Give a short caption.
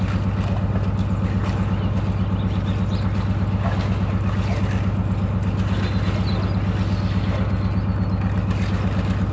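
Narrowboat engine running steadily while cruising.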